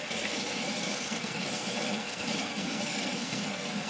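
Steady rush of running water, cutting in abruptly at the start.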